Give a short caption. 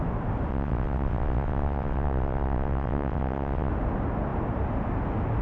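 A car being driven, with a steady low rumble of tyre and engine noise.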